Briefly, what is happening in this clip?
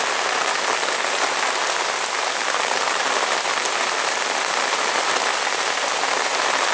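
Steady rain falling, an even, continuous hiss with no break or change.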